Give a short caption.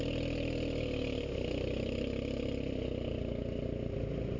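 ATV engine running hard, its pitch rising and falling again and again as the throttle is opened and eased off, over a steady low rumble.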